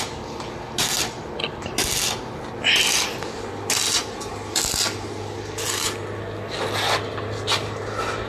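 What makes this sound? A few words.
metal clinks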